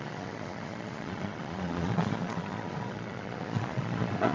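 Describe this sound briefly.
John Deere 2038R compact tractor's three-cylinder diesel engine running steadily while its backhoe works a ditch.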